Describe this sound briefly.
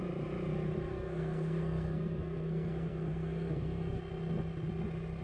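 Motorcycle engine running steadily at cruising speed, with road and wind noise; the engine pitch shifts slightly a couple of times.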